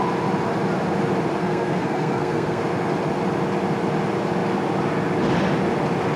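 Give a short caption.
Steady din of an ice rink during a youth hockey game.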